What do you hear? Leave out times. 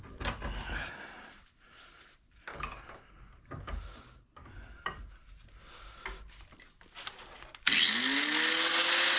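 Metal knocks and rattles as a magnetron cathode is set and clamped in a bench vise.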